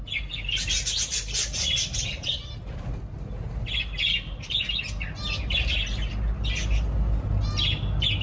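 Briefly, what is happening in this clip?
A flock of budgerigars chattering in bursts of rapid, high chirps, with bouts of wing flapping among them.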